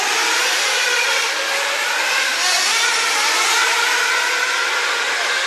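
Several radio-controlled off-road racing cars running at once: a dense high whine from their motors, many pitches rising and falling over one another as the cars speed up and slow down, over a steady hiss.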